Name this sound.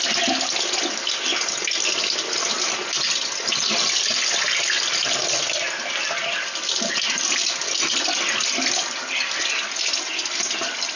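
running water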